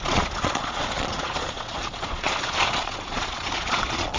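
Thin plastic bag crinkling and rustling in a steady stream of small crackles as hands pull a car amplifier out of it.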